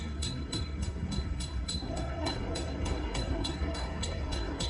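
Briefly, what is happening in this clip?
Safetran mechanical crossing bell ringing rapidly and without a break, while an approaching Union Pacific freight locomotive sounds its horn in six blasts.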